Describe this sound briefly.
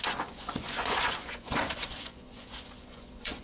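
Workbench handling noises: irregular knocks and clatter of large 3D-printed plastic parts and tools being moved about, with a paper instruction sheet rustling as it is picked up and handled.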